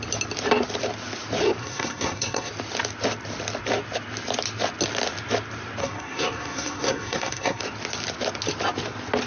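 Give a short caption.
Hands squishing, folding and pressing fluffy slime, giving a dense run of small crackles, pops and clicks.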